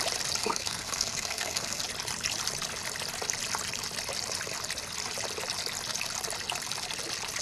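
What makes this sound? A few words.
water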